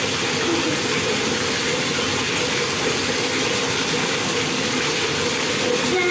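Bathtub tap running steadily into the tub, an even rush of water. A brief pitched whine sounds near the end.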